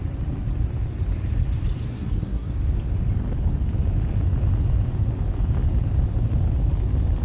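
Car driving on a paved road: a steady, gusty low rumble of wind buffeting the microphone over tyre and road noise. About one to two seconds in, a brief hiss as an oncoming vehicle passes.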